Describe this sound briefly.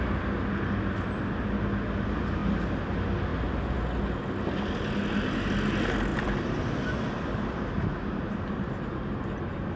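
City road traffic going by in a steady wash.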